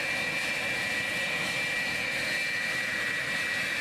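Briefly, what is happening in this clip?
F-4F Phantom II's twin J79 turbojets running steadily at idle: a rushing noise with a high, steady whine.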